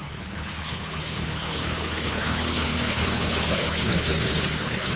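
Steady motor hum, a low drone under an even hiss, swelling slightly toward the middle.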